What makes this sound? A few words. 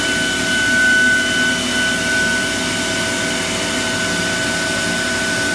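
CNC router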